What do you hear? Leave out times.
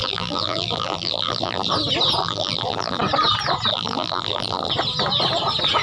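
A flock of chickens pecking grain from a trough, with a rapid, continuous patter of beaks striking the grain and trough and scattered soft clucks.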